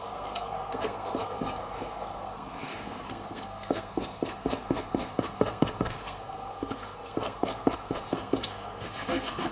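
Soft pastel being blended on paper with a tissue: faint, rhythmic rubbing strokes of about two to three a second, getting quicker near the end.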